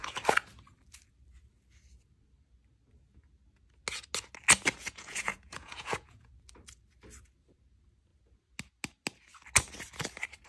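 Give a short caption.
Makeup packaging handled close to the microphone: cardboard boxes and a compact case are rubbed, scraped and tapped, with sharp clicks. There are several stretches of scratchy rustling.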